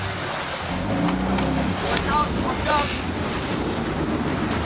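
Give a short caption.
Boat engine running steadily under the rush and splash of churning water, with short shouts now and then.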